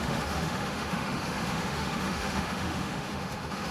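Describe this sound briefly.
Steady rain falling on a car's windshield and roof, heard from inside the car, over a low steady rumble.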